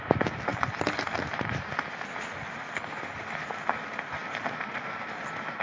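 Electric unicycle riding over packed snow: a thin, steady high whine from the hub motor, with scattered ticks and crackles from the tyre on the snow. Low wind rumble on the microphone fades out about one and a half seconds in.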